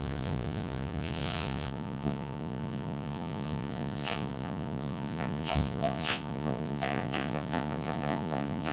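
A kitchen knife knocking and clicking against a plastic cutting board as a lemon is sliced and hollowed out, with a few sharp knocks around the middle. A steady low hum runs underneath.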